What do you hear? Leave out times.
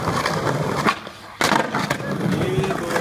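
Skateboard wheels rolling on concrete, with a few sharp clacks of the board striking the ground.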